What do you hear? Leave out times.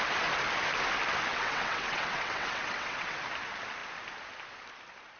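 Sustained applause from a concert-hall audience.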